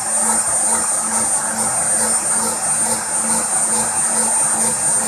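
A high-speed rotary-tool spindle on a small CNC mill whining steadily as its bit cuts a copper-clad circuit board. A light pulsing repeats about twice a second.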